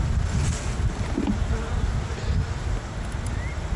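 Honeybees buzzing around an open beehive, with one buzz briefly louder about one and a half seconds in. Gusty wind rumbles on the microphone underneath.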